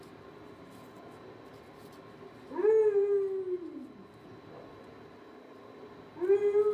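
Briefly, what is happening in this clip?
A dog howling.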